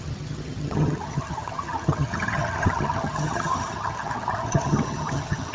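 Underwater sound of scuba divers' exhaust bubbles gurgling and crackling, starting about a second in, with a muffled rumble and occasional dull knocks.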